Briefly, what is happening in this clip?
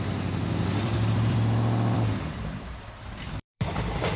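Toy tractor running, a steady low motor hum that swells and fades several times.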